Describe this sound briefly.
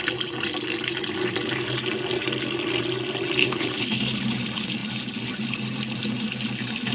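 Tap water running steadily into a glass beaker of mandarin segments in a stainless steel sink, rinsing out the acid used to dissolve their inner skins.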